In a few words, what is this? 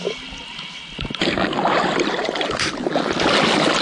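water splashing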